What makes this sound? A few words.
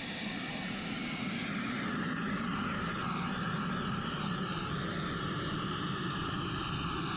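jet turbine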